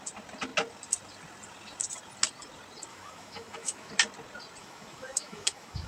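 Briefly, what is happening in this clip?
Boiled balut duck egg being peeled by fingernails: small, irregular clicks and crackles of the shell cracking and being picked off.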